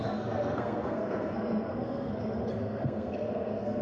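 Basketball bouncing on a hardwood gym floor during a game, a few separate thuds with the loudest near the end, over the steady hubbub of players and spectators in the gym.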